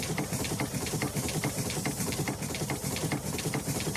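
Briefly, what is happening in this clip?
Steam launch's steam engine running steadily, a fast even mechanical beat with the hiss of steam.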